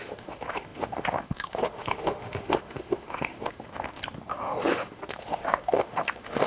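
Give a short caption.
Close-miked chewing and biting of boneless chicken feet and Chinese glass noodles: wet, quick mouth sounds all through.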